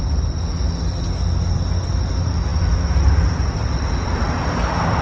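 Cloth wiping over a polished aluminium truck wheel, a soft rubbing hiss that grows louder near the end. Under it run a steady low rumble and a steady high-pitched tone.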